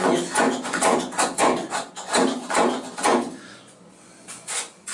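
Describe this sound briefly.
Folding knife blade shaving and paring a softwood block, cutting against the grain.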